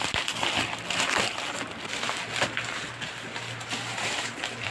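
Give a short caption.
Plastic mailer and bubble-wrap packaging crinkling and rustling as a parcel is cut open with scissors and unwrapped, with many short crackles.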